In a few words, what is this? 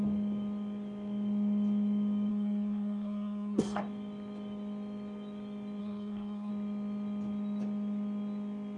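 electric train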